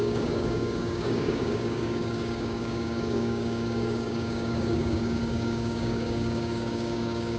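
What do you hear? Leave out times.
Electric motors and hydraulic pumps of a scrap aluminium hydraulic baler running with a steady hum.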